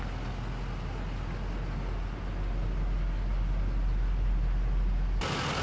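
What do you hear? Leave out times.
Duramax turbo-diesel V8 of a 2005 GMC C5500 idling steadily.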